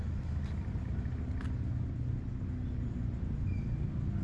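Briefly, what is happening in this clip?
City street traffic.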